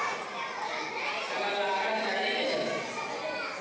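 A man speaking into a hand-held microphone through a loudspeaker, with children's voices in the background.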